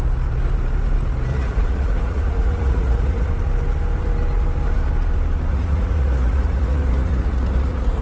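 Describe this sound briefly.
Truck engine and road noise heard inside the cab while driving, a steady low rumble.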